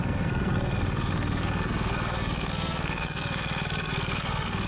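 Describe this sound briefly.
A motor boat's engine running steadily and loudly.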